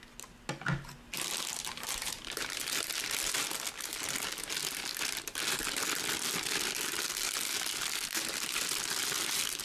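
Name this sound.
plastic bag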